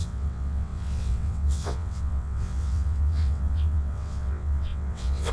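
A marker scratching in short repeated strokes as it traces around a paper template on a steel plate, with two brief squeaks, about one and a half seconds in and near the end, over a steady low hum.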